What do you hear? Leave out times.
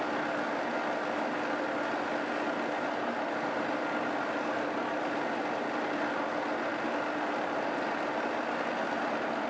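Huron SXB 733 CNC universal milling machine running steadily with nothing being cut: an even mechanical whir with a steady hum and a higher whine held over it.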